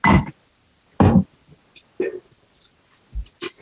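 A person drinking: four short, soft swallowing and mouth-click sounds about a second apart.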